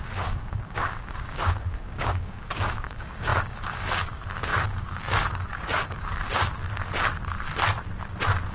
One evening after work I decided to go to this place called Pulau Melaka or in translation Melaka Island. A small man made island is currently developing (shopping malls). Trying to minimize the grip movement with the recorder attached to a mini tripod. Sandy terrain plus the raven give me the creeps.